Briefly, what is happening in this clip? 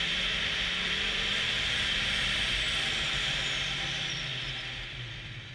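Snowmobile engine running under way, its pitch rising and falling with the throttle over a steady hiss.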